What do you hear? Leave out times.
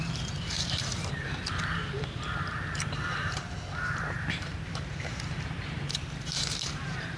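Hands peeling and breaking a firm green fruit, with crisp snaps and clicks.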